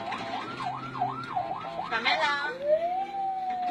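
Ambulance siren sounding a fast yelp, about three up-and-down sweeps a second, then switching about three seconds in to a wail that rises and then slowly falls.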